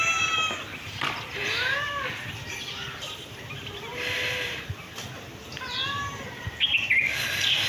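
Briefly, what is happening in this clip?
A cat meowing several times in short, arching calls, the first the longest and highest.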